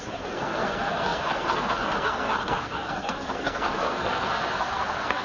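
Studio audience laughing, a sustained wash of laughter that eases slightly near the end.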